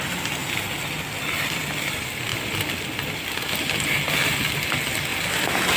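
Meat sizzling in wire grill baskets over hot charcoal: a faint steady hiss with a few small crackles, growing a little louder near the end.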